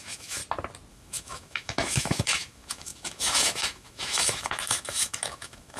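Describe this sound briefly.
Origami paper rustling and crinkling in the hands as it is folded and creased, in irregular bursts with short pauses between them.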